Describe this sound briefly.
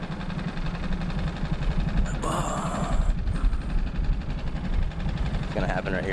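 Outboard motor running steadily at low trolling speed.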